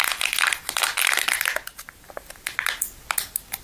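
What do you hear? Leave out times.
Foil wrapper on a Kinder chocolate egg crinkling and crackling as fingers peel it away. A few sharp clicks come first.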